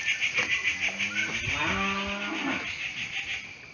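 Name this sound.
animal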